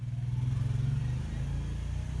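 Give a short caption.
Quad ATV engine running as it is driven around the yard.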